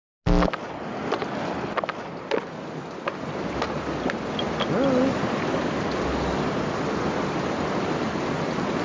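Rushing water with wind noise, steady after a loud start. A run of sharp knocks comes during the first half, and a short wavering tone sounds about four and a half seconds in.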